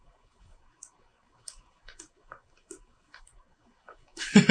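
Scattered faint clicks of a mouse or pen tablet while drawing on a computer. About four and a half seconds in, a much louder pitched sound starts and pulses rapidly.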